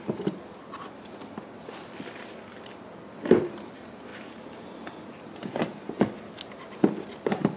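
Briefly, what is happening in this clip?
Scattered clicks, taps and knocks of hands handling a Powerhorse 7500i generator's control panel and its wiring.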